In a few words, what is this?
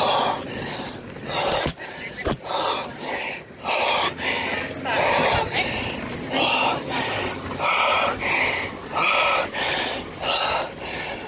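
breathing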